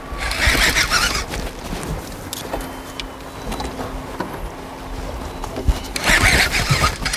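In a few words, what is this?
fish splash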